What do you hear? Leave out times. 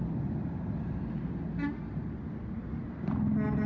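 Heavy diesel tractor-trailer running past.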